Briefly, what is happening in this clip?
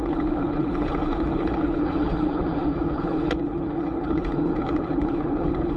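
Steady riding noise from a bicycle-mounted GoPro.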